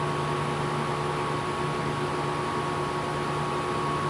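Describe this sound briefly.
Steady hum of a running machine in the workshop: a constant low drone with a thin, even whine above it.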